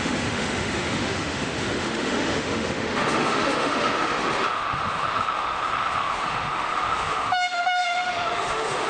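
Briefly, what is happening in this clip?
Long freight train of tank and container wagons passing close, with a steady loud rumble and clatter of wheels on the rails.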